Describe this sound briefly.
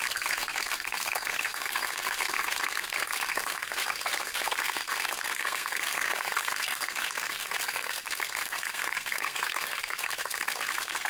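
Audience applauding steadily and without a break: many hands clapping at once.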